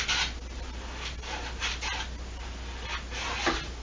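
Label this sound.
paintbrush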